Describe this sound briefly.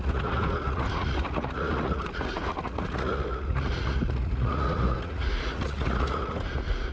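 Mountain bike riding down a dirt singletrack, heard from a camera on the bike: tyres rumbling over the dirt, chain and frame rattling over bumps, and wind on the microphone.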